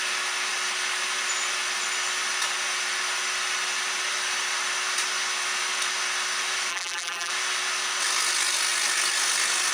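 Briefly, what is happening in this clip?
Vacuum cleaner running steadily: a loud rush of air with one steady hum.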